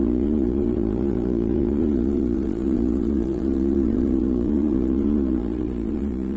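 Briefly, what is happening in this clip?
Kawasaki Z1000's inline-four through an SC Project CR-T titanium exhaust with a 4-1 header, idling steadily and loud.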